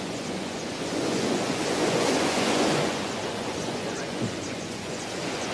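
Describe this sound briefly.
Small waves breaking and washing up onto a sandy beach.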